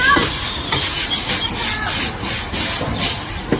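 Stir-frying noodles in a steel wok: a metal ladle and spatula scrape and toss the noodles against the wok, over the steady rush of a gas wok burner.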